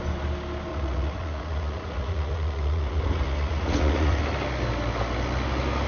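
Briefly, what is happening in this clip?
Diesel engines of heavy forestry machines working, with a skidder hauling a long tree trunk.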